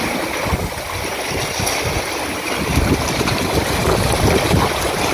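Small sea waves lapping and sloshing against shoreline rocks over a steady wash of water noise, with a few louder swashes in the second half.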